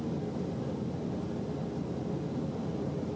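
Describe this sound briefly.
Steady cabin noise of an Airbus A319 in flight, heard inside the cabin: a constant deep rumble of the jet engines and the rush of air past the fuselage.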